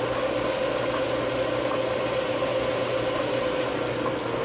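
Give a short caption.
Bridgeport Series I CNC milling machine: a steady electrical hum.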